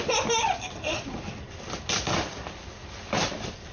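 A young child's brief high-pitched exclamation, then two short crinkling rustles, about two and three and a half seconds in, from a foil piñata being handled.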